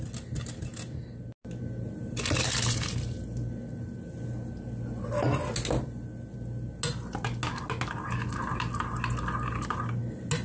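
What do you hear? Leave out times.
A wire whisk beats yogurt in a glass mixing bowl, giving irregular clinks and knocks of metal on glass. Later a metal spoon stirs and scrapes through the mixture in the same bowl. A steady low hum runs underneath.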